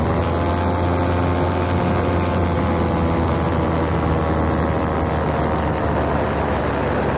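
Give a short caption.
Paramotor engine and propeller running steadily in flight, a droning note with strong harmonics.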